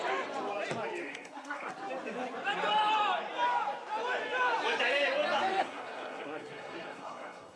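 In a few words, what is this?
crowd voices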